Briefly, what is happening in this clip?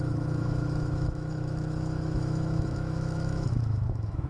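Yamaha FZ150i single-cylinder engine on the move, alternating between pulling on the throttle and easing off.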